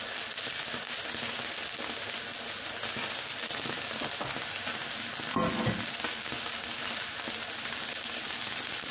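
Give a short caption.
Smashed beef burger patties sizzling and crackling in a nonstick frying pan, a steady hiss with dense small pops.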